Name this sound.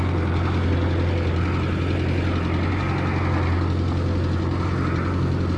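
skid steer engine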